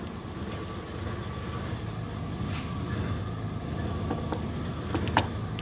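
Car engine idling steadily, with a few sharp clicks near the end.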